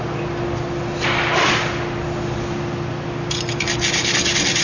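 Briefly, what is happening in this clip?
Hand-held steel wire brush scrubbing rust off a 1996 Jeep Grand Cherokee's wheel hub in rapid back-and-forth strokes.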